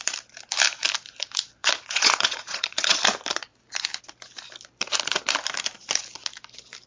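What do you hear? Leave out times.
Foil trading-card booster pack being torn open by hand.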